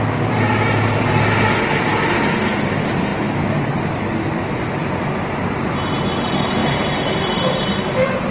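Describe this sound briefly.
Auto-rickshaw on the move, its engine running under steady road and wind noise in the open cab.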